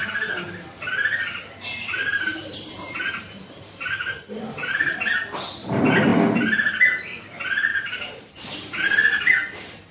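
Bulbul calling in a run of short chirping notes, several a second, with a higher buzzy trill coming back about every couple of seconds.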